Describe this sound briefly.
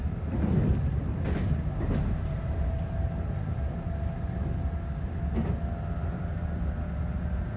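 JR West 221 series electric train running along the track.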